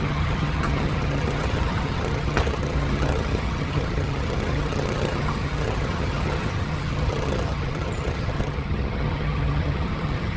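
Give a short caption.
A motor running steadily, a low even hum that holds unchanged throughout.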